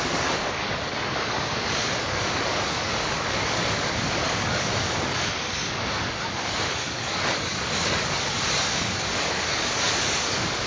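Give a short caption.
Steady wind rushing over the camcorder microphone on the deck of a moving boat, mixed with the wash of water along the hull.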